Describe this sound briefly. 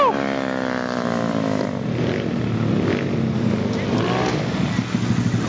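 Small modified scooter and mini-bike engines revving and accelerating hard, their pitch climbing and falling several times as they race past.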